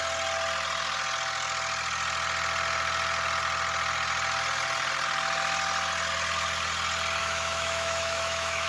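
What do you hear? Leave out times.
Hatz 3M41 three-cylinder air-cooled diesel engine fires up at once on its first start and runs steadily.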